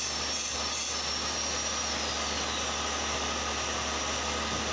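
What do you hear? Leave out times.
Electric power tool running in a workshop.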